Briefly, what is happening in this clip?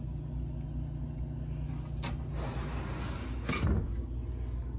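Wooden cabinet doors being worked over a steady low hum.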